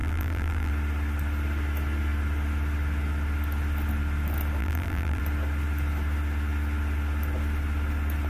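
Steady low hum with faint hiss, unchanging throughout: the background noise of the recording with no one speaking.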